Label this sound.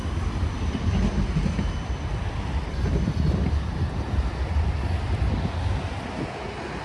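traffic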